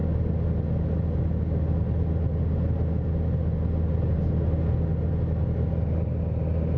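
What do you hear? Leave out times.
Single-engine light aircraft's four-cylinder Lycoming piston engine and propeller droning steadily in flight, heard inside the cockpit.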